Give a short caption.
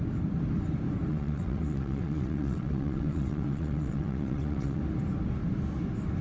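Steady cabin noise of a Boeing 767 airliner on its landing approach: the engines and rushing airflow as a constant low rumble with a faint steady hum in it, heard from a window seat.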